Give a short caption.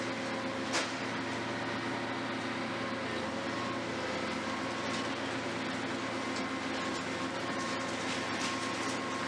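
Hitachi 470 long-reach demolition excavator running steadily under load, its diesel engine and hydraulics holding an unchanging pitch, with scattered crackles and crunches of masonry breaking and falling.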